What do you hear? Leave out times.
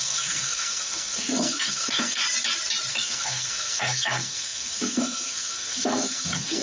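Onions and ground spices sizzling in oil in a nonstick kadai, stirred with a wooden slotted spatula that scrapes across the pan in short, irregular strokes.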